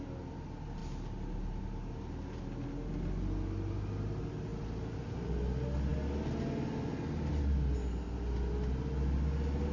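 Inside a Volvo B5LH hybrid double-decker bus on the move: a steady drivetrain rumble with a whine that rises and falls in pitch as the bus changes speed. The deep rumble gets louder about halfway through.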